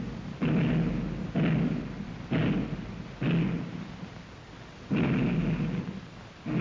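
Muffled snare drums beating a slow funeral march: single heavy strokes about once a second, each dying away, with a longer pause about halfway through.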